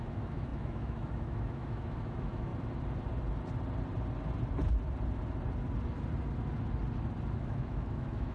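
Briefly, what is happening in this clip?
Steady low rumble of a car heard from inside the cabin while it sits in slow traffic.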